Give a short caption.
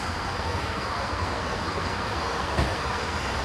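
Class 166 diesel multiple unit running slowly into the platform: a steady low diesel hum and wheel-on-rail rumble.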